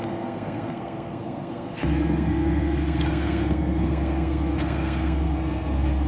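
BR646 (Stadler GTW) diesel railcar running with an engine drone. About one and a half seconds in, a deep rumble and a steady hum come in suddenly and the sound gets louder.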